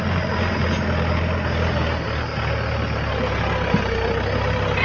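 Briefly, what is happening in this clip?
Diesel engine of a Mahindra farm tractor pulling a trolley loaded with soil.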